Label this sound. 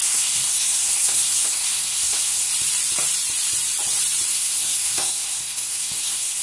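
frying food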